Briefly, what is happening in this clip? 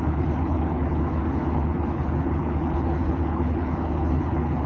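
Steady cabin noise inside a Boeing 737-800: the deep, even rumble of its CFM56 engines and the airflow, with a faint steady hum.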